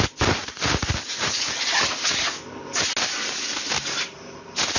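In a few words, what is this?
spray gun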